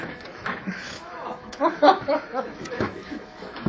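Indistinct men's voices talking over one another, with some chuckling.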